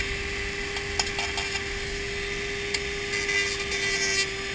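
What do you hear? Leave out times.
Handheld rotary tool with a sanding drum running at a steady high speed, giving a constant whine, as it sands the inside of a helmet shell.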